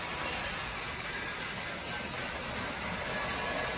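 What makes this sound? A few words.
toy train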